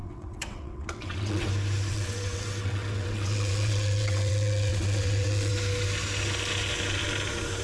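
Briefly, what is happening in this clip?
Baxi Main Eco 30 combi boiler starting up: a few clicks.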